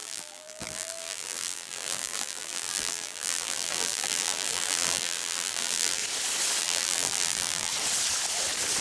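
Dense, continuous crackling rustle of tall energy sorghum stalks and leaves brushing and snapping against a moving camera and body as someone pushes through the crop.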